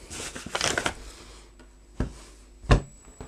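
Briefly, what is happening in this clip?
Hands kneading a yeast dough on a wooden worktop.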